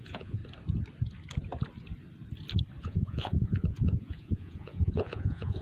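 Small waves slapping against the hull of a wooden outrigger boat, heard as irregular low knocks, with wind on the microphone.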